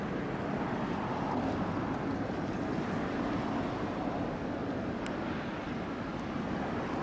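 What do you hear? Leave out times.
Road traffic noise.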